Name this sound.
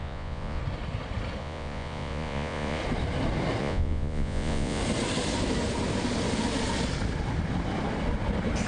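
electric train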